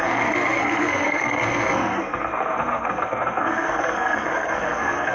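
Electric tilt-head stand mixer running, its motor whining steadily as the beater works stiff tamale masa dough. About two seconds in, the whine drops slightly in pitch and gets a little quieter.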